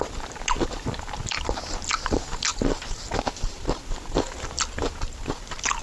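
Close-up eating sounds of two people chewing soft milk rice pudding (sangom kher): wet mouth clicks and lip smacks, irregular, about two a second.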